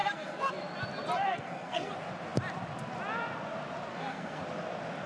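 Footballers calling and shouting to each other across the pitch, with the voices carrying clearly in an empty stadium. There is one sharp thud of the ball being kicked just before two and a half seconds in.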